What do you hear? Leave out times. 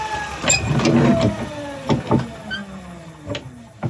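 Wood lathe switched off and coasting to a stop.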